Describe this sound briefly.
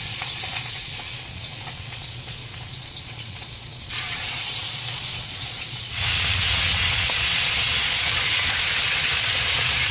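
Vinegar-soaked pieces of tulingan (bullet tuna) sizzling in hot oil in a wok.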